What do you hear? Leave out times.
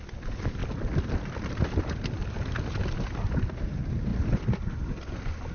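Wind rushing over the camera microphone together with the rattling and thumping of a mountain bike riding fast over a rough dirt trail.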